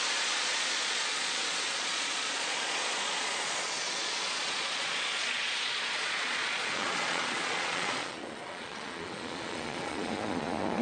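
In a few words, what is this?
steam locomotive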